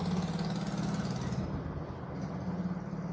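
A steady, low engine hum in the background, which stops shortly before the end.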